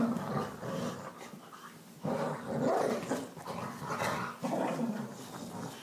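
Two boxer dogs play-fighting over a plush toy, with a dog growling in irregular bursts, loudest about halfway through.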